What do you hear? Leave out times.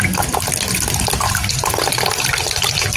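Water trickling and splashing steadily as it falls from a small tabletop cliff-waterfall fountain into its basin.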